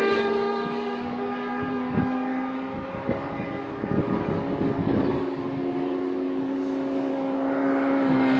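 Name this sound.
vehicle engine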